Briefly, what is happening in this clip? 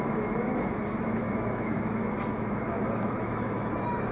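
Stationary diesel commuter railcar (KRD) idling at the platform: a steady low engine drone with a constant hum.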